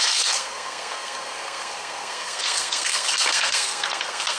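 A brown paper bag rustling and crinkling as it is handled: one brief rustle at the start and a run of crackles in the second half, over a steady background hum.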